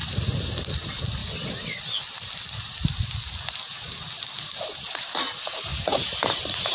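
Onions, red chilli powder, turmeric and masala sizzling in hot oil in a steel kadhai, with a steady hiss. From about four and a half seconds in, a steel spoon clicks and scrapes against the pan as the spices are stirred in to fry.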